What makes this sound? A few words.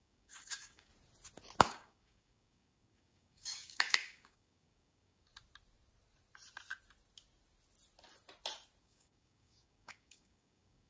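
slime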